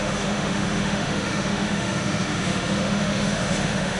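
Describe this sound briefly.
Kioti NX6010 compact tractor's diesel engine running steadily as the tractor crawls over a rocky creek bed.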